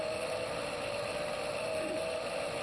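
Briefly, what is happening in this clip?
The electric motor of a motorized fire tornado rig running with a steady hum that wavers slightly in pitch, over the rushing of the spinning flame column.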